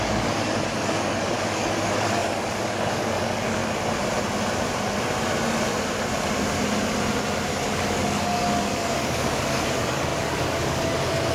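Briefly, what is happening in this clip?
Sea-rescue boat's engine droning steadily at speed, with the rush of its wake through the water.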